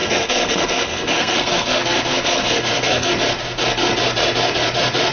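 Steady scratchy, rasping noise made of rapid, evenly spaced pulses, with no clear voice in it.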